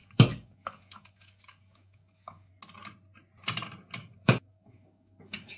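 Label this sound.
hand tools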